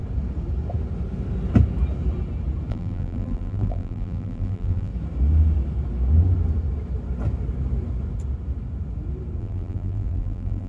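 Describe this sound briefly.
Low rumble of a Ford Crown Victoria driving in slow city traffic, heard inside the cabin: engine and road noise with pitches that rise and fall as it creeps forward.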